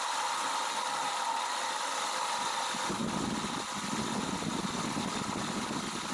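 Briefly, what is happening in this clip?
Metal lathe running while its cutting tool cuts a groove into a spinning steel bar.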